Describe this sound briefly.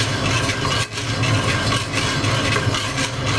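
Coffee beans being stirred in a clay roasting pot: a steady, dense clatter of many small clicks as the beans scrape and tumble against the pot.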